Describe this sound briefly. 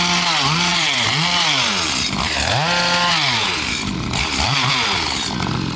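Stihl FS85 two-stroke trimmer engine driving a hedge trimmer attachment through shrubs, its throttle opened and eased off over and over.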